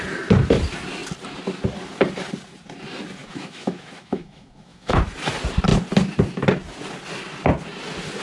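Shoes being put on a tiled floor: sneakers and slippers knocking and scuffing on the tiles, with rustling, as irregular knocks and a short quiet spell about four seconds in.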